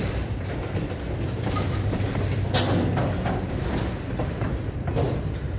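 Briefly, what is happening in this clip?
Norfolk Southern freight cars rolling past close by: a steady rumble and rattle of wheels on rail, with a few sharp clanks.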